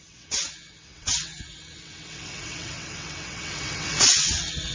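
Inverter air-conditioner compressor running unloaded, its outlet held shut by hand and let go: short hissing spurts of compressed air about half a second and just over a second in, a hiss that builds, then a louder burst of air about four seconds in, over a low steady hum.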